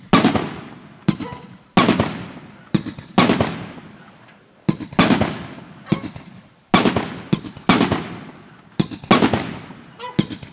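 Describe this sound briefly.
Aerial fireworks bursting in a steady sequence.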